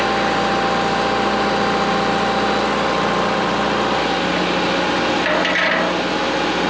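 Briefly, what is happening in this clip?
Heavy machine's engine running steadily.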